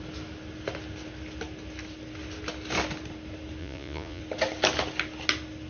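Hands opening a cardboard product box and pulling out a pouch: scattered clicks and crinkles of card and packaging, with sharper ones about three seconds in and a quick cluster around five seconds in, over a steady low hum.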